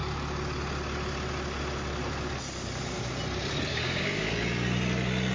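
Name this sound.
bus engine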